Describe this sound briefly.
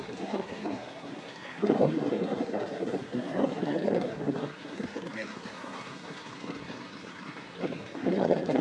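Republic P-47 Thunderbolt's Pratt & Whitney R-2800 radial engine running at low power as the fighter taxis, its level swelling and dipping, with wind buffeting the microphone.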